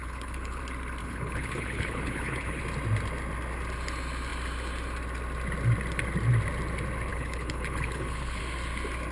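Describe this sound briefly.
Muffled underwater noise picked up by a camera below the surface: a steady low rumble and hiss, with a few short low thumps scattered through.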